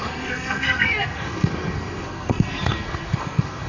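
Outdoor youth football match: faint, distant shouts of children and spectators across the pitch, with a few sharp knocks in the second half, twice in quick succession.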